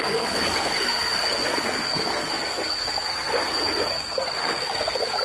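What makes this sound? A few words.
water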